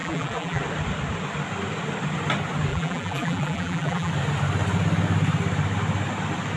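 Industrial sewing machine running and stitching cloth: a steady motor hum with a fast needle rattle, loudest about four and a half to five and a half seconds in.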